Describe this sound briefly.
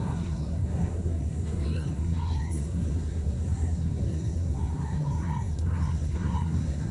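A young animal's short, high, arched chirping calls, repeated irregularly a dozen or so times, over a steady low rumble and a constant thin high whine.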